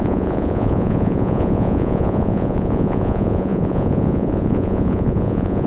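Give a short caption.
Steady, loud wind buffeting a moving camera's microphone, a low rushing roar that drowns out other sound.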